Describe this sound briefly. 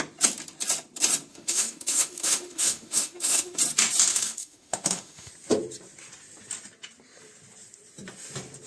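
Hand tools clicking and clattering on the metal fittings of a washing machine's drive motor as it is unbolted: irregular sharp clicks.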